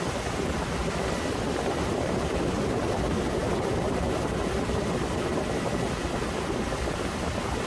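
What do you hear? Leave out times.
A Sea Ray 21 motorboat under way at speed: a steady rush of wind and water with the boat's engine running underneath, swelling a little louder now and then.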